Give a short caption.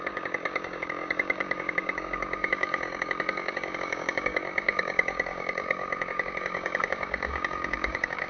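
Husqvarna two-stroke chainsaw running steadily at high revs, cutting into the base of a tree trunk.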